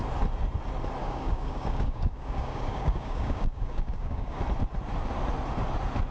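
Honda Gold Wing motorcycle cruising at highway speed: a loud, fluctuating rush of wind buffeting the microphone over a low rumble of engine and road noise.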